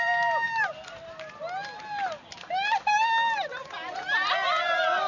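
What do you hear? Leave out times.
People shouting and whooping at a race finish, with several high-pitched voices overlapping.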